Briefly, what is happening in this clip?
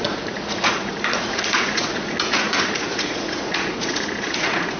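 English bulldog puppies scrabbling over a plastic tray and tile floor: scattered clicks and crinkles from their claws and the tray's liner, with a few louder clusters.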